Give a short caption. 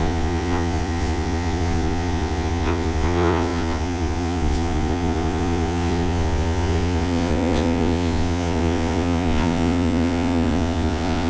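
CAT 312C L tracked excavator's diesel engine running steadily while the boom, arm and bucket are worked, with hydraulic whine gliding up and down in pitch.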